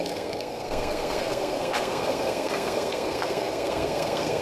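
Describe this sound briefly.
Instant noodles simmering and sizzling in a little water in a pan over a camp gas stove, with scattered clicks and a few knocks as utensils and tongs scrape and tap the pan.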